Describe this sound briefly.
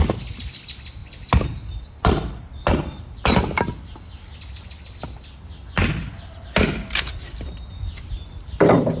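Axe chopping firewood logs on a wooden chopping block.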